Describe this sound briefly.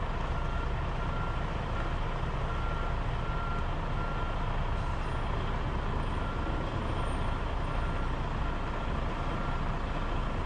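Backup alarm beeping in a steady, regular rhythm over a semi-truck's diesel engine running as it reverses.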